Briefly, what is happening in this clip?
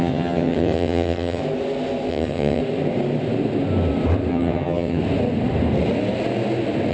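Monster truck engines revving hard, their pitch rising and falling again and again as the trucks race; the supercharged big-block V8s are loud.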